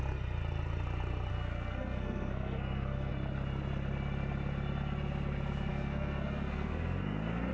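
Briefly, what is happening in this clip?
Off-road race vehicle's engine running hard under load as it pushes through deep mud.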